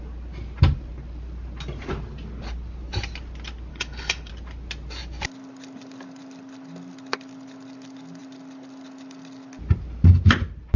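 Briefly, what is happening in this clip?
Vegetable peeler scraping the skin off a sweet potato in short repeated strokes.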